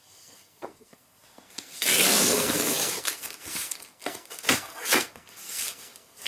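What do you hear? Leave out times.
Taped cardboard shipping box being opened by hand: flaps pulled and torn open, brown packing paper rustling and crinkling, with scattered knocks and scrapes of cardboard.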